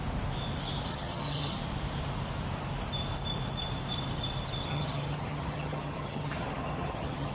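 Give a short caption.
An excavator's diesel engine idles with a steady low hum.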